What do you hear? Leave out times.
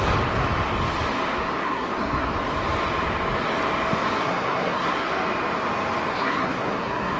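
Jet engines of an ANA Boeing 737-800 landing and rolling out on the runway: a steady rush of jet noise with a faint high whine.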